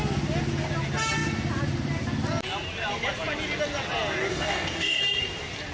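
Street traffic: a vehicle engine running close by, cutting off abruptly after about two and a half seconds, with a horn toot about a second in and another near the end.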